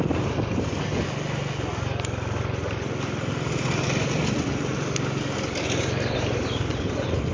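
Motorcycle engine running steadily at low road speed, its tyres rumbling over cobblestones, with wind rushing on the microphone.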